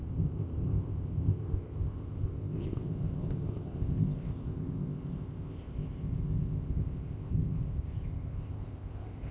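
A motor vehicle's engine running with a steady low rumble, its hum shifting slightly in pitch.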